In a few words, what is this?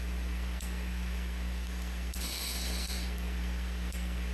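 computer mouse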